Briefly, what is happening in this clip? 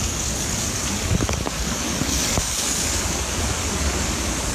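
Hurricane wind and heavy rain.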